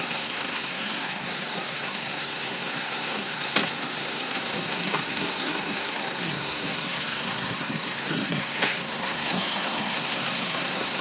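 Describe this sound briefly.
Fishing boat's engine running steadily.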